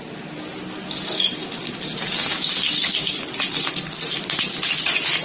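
Mustard oil poured into a hot iron kadhai, starting to sizzle and crackle about two seconds in; the crackle is dense and keeps going.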